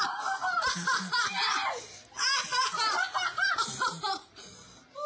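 Kids laughing hard in several choppy bursts, dying down near the end.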